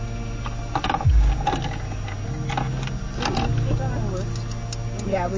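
A stationary car's engine idling, heard as a steady low hum inside the cabin, with a few sharp clicks about one, three and three and a half seconds in from handling the phone and its headphone cable; quiet voices come in near the end.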